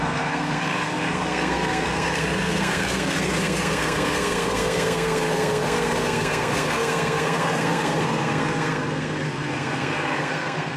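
Supercharged alcohol-fuelled displacement race boat engines running flat out as the boats race past, swelling to their loudest about halfway through and then fading as they pull away.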